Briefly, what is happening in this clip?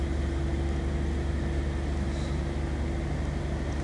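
Freight train cars rolling slowly past.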